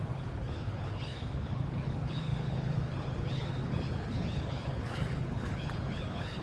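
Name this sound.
monkey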